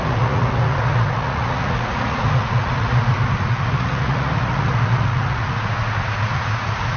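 Steady low hum of motor-vehicle traffic, with a hiss of road noise over it; its pitch rises slightly about halfway through and settles back.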